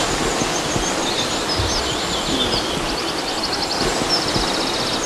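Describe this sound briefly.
Outdoor ambience of birds chirping and giving short rapid trills again and again, over a faint steady background hiss.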